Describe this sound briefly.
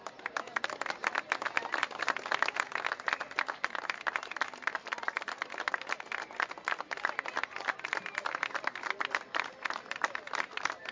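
Low crowd murmur.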